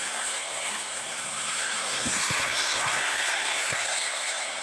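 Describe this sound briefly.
Lionel O gauge toy freight train running laps on tubular three-rail track: a steady whir and rattle of the motor and the metal wheels on the rails, swelling a little as it circles, over a steady high whine.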